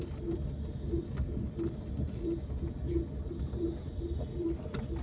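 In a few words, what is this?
dove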